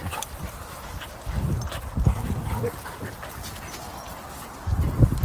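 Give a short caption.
Dogs at play barking.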